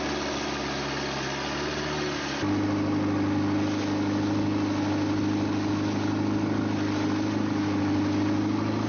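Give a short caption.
Exposed stern-mounted engine of a Thai longtail boat running steadily under way, a loud even drone over rushing water and wind.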